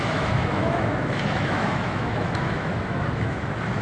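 Ice hockey rink during play: a steady wash of spectators' chatter and skates scraping on the ice, with a few faint sharp knocks.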